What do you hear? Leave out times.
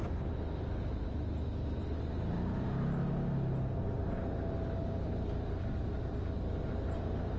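Side-by-side off-road vehicle's engine running under way, heard from the open cab: a steady low drone.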